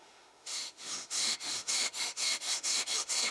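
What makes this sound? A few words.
hand saw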